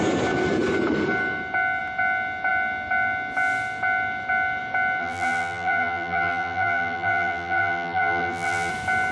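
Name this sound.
train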